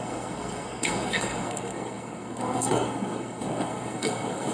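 A handful of light clinks of cutlery against a dish while eating, spaced about a second apart, over a steady low background noise.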